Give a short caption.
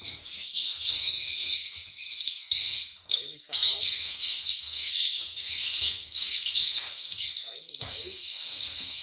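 Loud, continuous swiftlet chirping and twittering, the lure calls played through a swiftlet house's loudspeakers.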